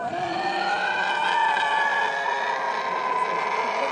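Llama's alarm call: one long, high call held for about four seconds, its pitch falling slightly as it goes.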